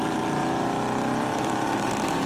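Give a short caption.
Drag-racing street cars' engines at a drag strip, loud throughout.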